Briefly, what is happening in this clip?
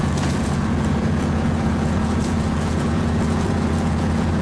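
Alexander Dennis Enviro400 Trident double-decker bus under way, heard from inside the passenger saloon.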